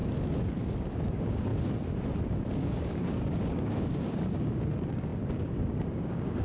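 Wind buffeting the microphone of a camera riding a moving chairlift: a steady, loud, low rumbling noise.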